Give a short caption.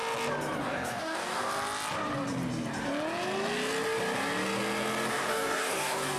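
Two drift cars in a tandem run: their engines rev hard at high rpm, the notes dipping and climbing again several times as the drivers work the throttle. Over them runs the spinning rear tyres' squeal and hiss.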